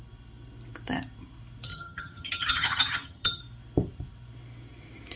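Quick light clinks and taps of hard objects being handled as the paintbrush is put down, mostly between about one and a half and three seconds in, with a soft knock before them and a dull thump just after.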